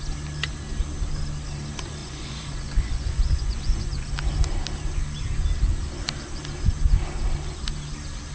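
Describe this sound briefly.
Forest ambience: a steady high-pitched insect drone, typical of crickets or cicadas, over a low rumble, with a few scattered clicks.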